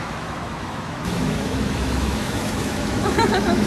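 Steady outdoor street noise with road traffic, a vehicle's low rumble rising about a second in. A brief voice is heard near the end.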